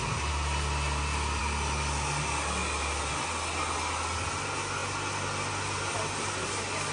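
Handheld hair dryer blowing steadily while it dries a client's wet hair.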